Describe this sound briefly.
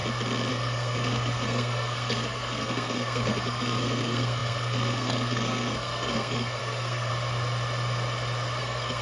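Maxtor DiamondMax 17 160 GB 7200 RPM hard drive running, its spindle giving a steady hum with the odd buzz that is normal for this model.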